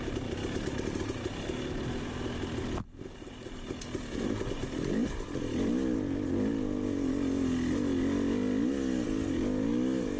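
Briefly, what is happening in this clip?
KTM 300 XC two-stroke dirt bike engine being ridden on trail, the revs rising and falling constantly with the throttle.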